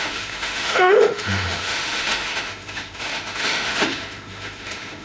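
Paper burger wrappers rustling and crinkling as they are handled and unwrapped. About a second in there is a short vocal sound that falls in pitch, the loudest moment.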